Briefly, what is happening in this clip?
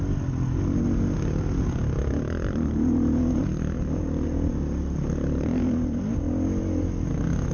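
Dirt bike engine revving up and down as it is ridden along a narrow dirt trail.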